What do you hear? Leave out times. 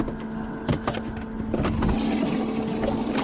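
Knocks and clatter of a bass boat's livewell lid being lifted and handled as a tagged bass goes into the livewell.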